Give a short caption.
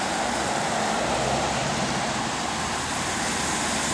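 Procession cars and police vehicles driving past one after another on wet pavement: a steady tyre hiss with a low engine hum, swelling a little as each vehicle goes by.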